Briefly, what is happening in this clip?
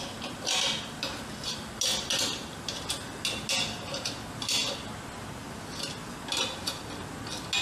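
Metal clinking and clanking as the lid and fittings of a 5-gallon portable air tank are handled and worked by hand: about a dozen irregular knocks.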